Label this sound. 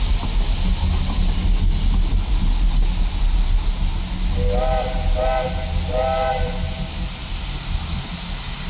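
steam locomotive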